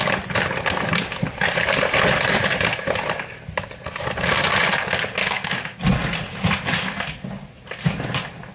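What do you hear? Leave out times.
Plastic bag crinkling and rustling as a raw chicken quarter is pulled out of it by hand.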